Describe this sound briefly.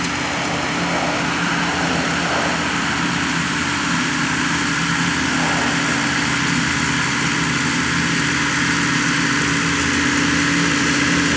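Big Jacobsen mower running steadily while mowing, a loud, even engine hum.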